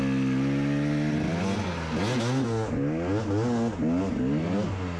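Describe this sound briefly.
Enduro dirt bike engine revved up and down over and over.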